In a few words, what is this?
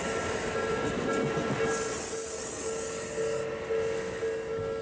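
level crossing bell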